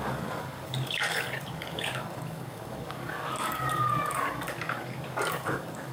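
Cold water poured in a thin stream from a stainless-steel bottle into small glass bowls, faintly splashing and trickling as each bowl fills.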